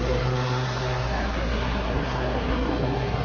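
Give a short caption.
Toro GrandStand stand-on mower's engine running with the blades engaged, cutting tall overgrown grass.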